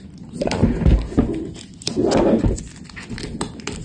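Crinkling of plastic shrink wrap and the rustle of a cardboard box being handled, with a single knock about a second in as the box is set down.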